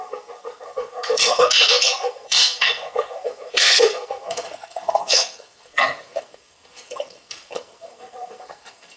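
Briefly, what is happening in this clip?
A dog sniffing and snuffling in short, irregular bursts of breath through its nose, with a few quick runs of sniffs.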